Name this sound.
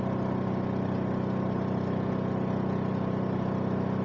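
small engine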